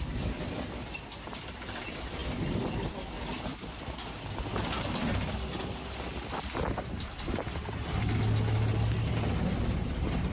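A vehicle running, with a continuous low rumble of engine and road. A steady low engine hum comes in louder about eight seconds in.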